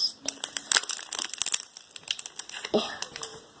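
Foil wrapper of a Pokémon Evolutions booster pack crinkling and tearing as it is worked open by hand: a dense run of sharp, irregular crackles.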